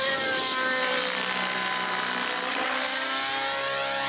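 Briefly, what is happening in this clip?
Nitro-engined RC helicopter (a Rave ENV 90-size glow-engine model) flying aerobatics: a high engine-and-rotor whine that keeps sweeping up and down in pitch as it dives, climbs and passes by.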